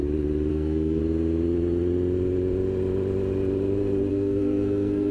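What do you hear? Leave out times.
Kawasaki Z900's inline-four engine under way: running at a steady cruise.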